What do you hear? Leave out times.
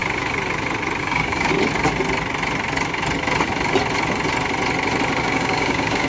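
JCB backhoe loader's diesel engine running steadily while its front loader bucket tips a load of earth into a tractor trolley.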